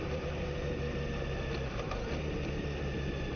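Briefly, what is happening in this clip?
Kawasaki Z900RS's 948 cc inline-four motorcycle engine pulling away.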